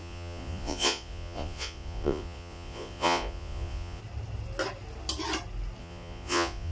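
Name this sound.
wok stirring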